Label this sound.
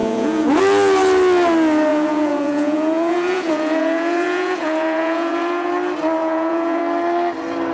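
motorcycle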